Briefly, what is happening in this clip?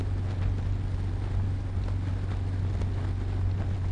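Steady low rumble of road and engine noise heard inside a car cruising at highway speed.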